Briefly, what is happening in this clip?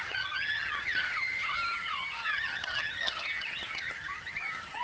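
A dense chorus of many birds chirping and whistling at once, short rising and falling calls overlapping without a break.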